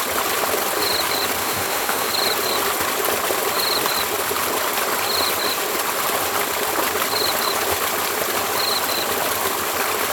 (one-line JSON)
{"title": "桃米巷桃米里, Puli Township - insects and Flow sound", "date": "2016-07-14 01:58:00", "description": "Aqueduct, Sound of insects, Flow sound\nZoom H2n Saprial audio", "latitude": "23.94", "longitude": "120.93", "altitude": "475", "timezone": "Asia/Taipei"}